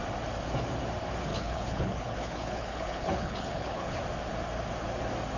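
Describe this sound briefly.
Yonggong YGX260-7 crawler excavator's diesel engine running steadily while the machine works, with a few faint clicks over the engine noise.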